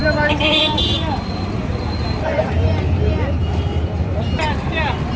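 Talking voices over steady street traffic noise, with a low rumble that comes in about halfway through.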